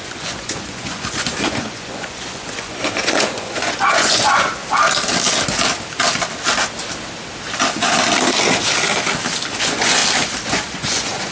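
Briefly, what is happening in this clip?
Dachshund puppies scrabbling on a wooden deck and chewing at broom and snow-brush bristles.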